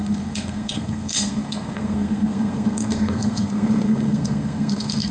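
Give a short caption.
Small metallic clicks and light jingling of a miniature keychain cap gun being handled and loaded with a red single-shot cap.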